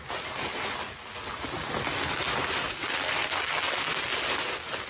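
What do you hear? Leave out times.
Shipping packaging being handled and pulled apart: crinkling and rustling in uneven bouts.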